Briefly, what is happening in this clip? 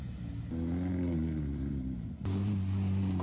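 Jeep engines revving up and down as the SUVs drive hard through mud puddles, with mud and water splashing; several short clips cut one after another.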